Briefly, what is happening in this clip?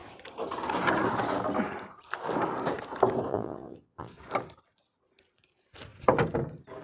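Wooden boards being moved about on a roof under repair.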